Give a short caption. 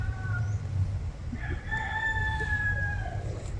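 Rooster crowing: two long crows.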